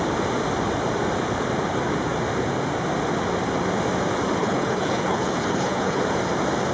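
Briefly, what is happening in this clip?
Floodwater in a normally trickling creek, risen to around seven feet, rushing and churning over rocks as whitewater. Loud and steady.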